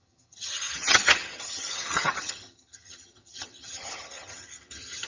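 A square sheet of origami paper rustling and crinkling as hands turn it over and fold it in half, with a few sharp crackles in the first half.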